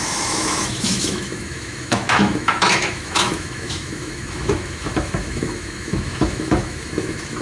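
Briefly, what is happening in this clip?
A kitchen tap runs briefly into a sink while a plastic food container is rinsed, with several sharp knocks and clatter as it is handled and set down.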